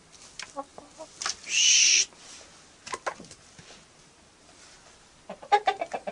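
A chicken gives one short, high squawk about one and a half seconds in, then a quick run of clucks near the end, with a few light clicks between.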